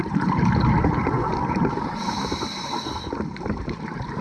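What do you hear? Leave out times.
Scuba diver's regulator breathing heard underwater: a short hiss on each inhale and a low gurgling rush of exhaled bubbles, repeating over several slow breaths, with a faint steady hum underneath.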